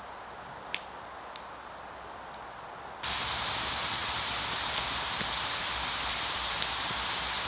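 Wood campfire burning: a few sharp crackle pops over quiet woodland, then from about three and a half seconds in, heard up close, a steady hiss of burning logs with occasional crackles.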